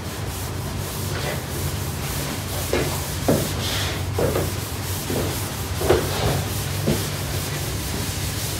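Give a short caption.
Eraser rubbing and scrubbing across a chalkboard, wiping it clean, with a few light knocks against the board.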